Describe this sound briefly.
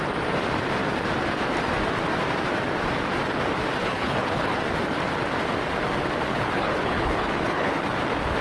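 Heavy rain pouring down steadily, a dense, even hiss with no let-up.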